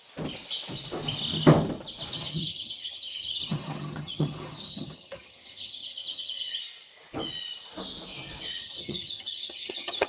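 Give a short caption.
Birds chirping.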